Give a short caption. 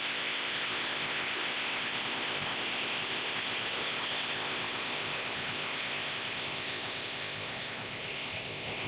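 Nairobi River water rushing over rocks, a steady even noise that keeps up without a break.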